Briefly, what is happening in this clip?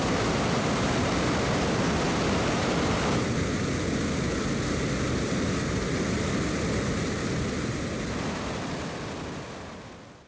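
Floodwater from a full reservoir pouring through its bellmouth overflow spillway (the 'plughole'): a loud, steady rush of churning water.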